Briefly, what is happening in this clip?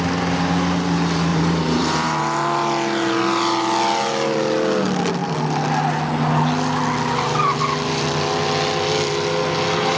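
Race-car engines, several at once, run hard as a field of old stock cars laps an oval track. The overlapping engine notes keep rising and falling as the cars accelerate, lift and pass.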